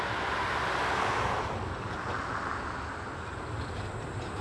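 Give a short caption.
Škoda 15T ForCity low-floor trams running on street tracks: a steady rumble of wheels on rail and traction drive that swells and fades as trams pull away, approach and pass.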